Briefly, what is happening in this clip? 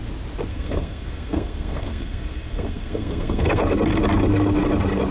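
Barn owls inside a wooden nest box, shuffling and scraping in the straw and knocking against the box walls. There are a few short raspy hissing calls.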